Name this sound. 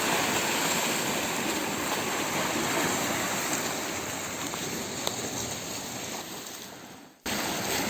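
sea waves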